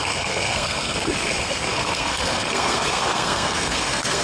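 Trout stream water running steadily, with a single sharp click about four seconds in.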